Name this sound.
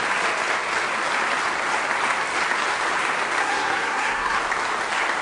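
applause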